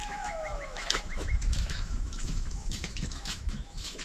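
A short animal call falling in pitch about a second long near the start, with scattered small clicks and knocks.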